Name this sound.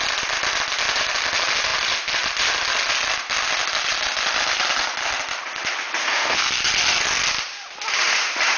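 firecrackers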